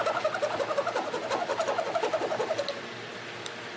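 Small handsaw cutting solid wood flush with quick, short back-and-forth strokes, stopping about three seconds in.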